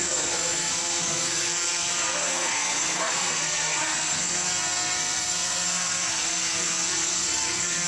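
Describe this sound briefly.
Hexacopter's six motors and propellers buzzing steadily as it hovers, a dense whine made of many even tones that holds level throughout.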